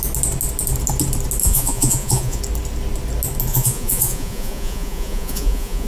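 Typing on a computer keyboard: a quick run of keystrokes, a pause, a second shorter run, then a few single keys near the end.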